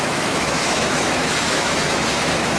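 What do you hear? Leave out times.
Steady fish-factory floor noise: a constant rushing noise over a low machine hum, with occasional knocks and clatter.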